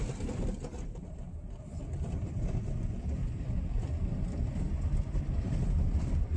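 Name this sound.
car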